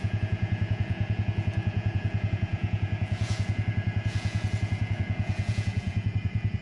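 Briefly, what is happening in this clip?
The Ranger's engine idling with a steady, rapid pulse, and leaves and weed stems rustling now and then as they are sorted by hand in the plastic drum.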